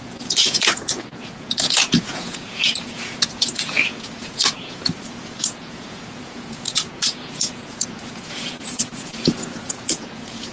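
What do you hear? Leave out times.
Foam adhesive dimensionals being peeled off their backing sheet and pressed onto a card-stock panel: scattered soft clicks, taps and paper crinkles at an irregular pace.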